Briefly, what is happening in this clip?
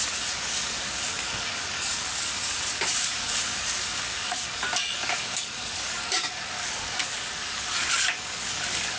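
Steady hiss of food sizzling at a street-food stall.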